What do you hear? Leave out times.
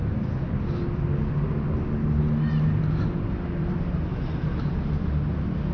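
City street ambience: a steady low rumble of road traffic.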